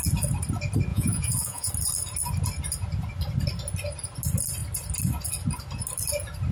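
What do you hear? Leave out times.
Hands crocheting yarn with a metal crochet hook close to the microphone: scattered light clicks and rustles over an uneven low rumble.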